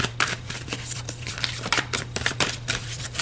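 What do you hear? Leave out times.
A tarot deck being shuffled by hand.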